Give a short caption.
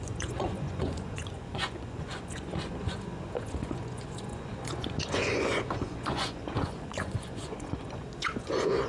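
Close-miked eating sounds of a man eating rice with fish curry by hand.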